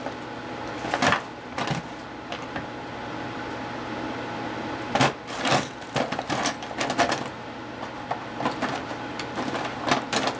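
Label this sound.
handling noise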